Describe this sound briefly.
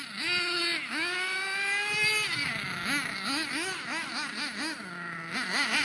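Nitro engine of a Redcat Aftershock 3.5 RC monster truck revving up and down in repeated throttle blips, loud in long stretches and quieter in between. A small child's voice is heard at times.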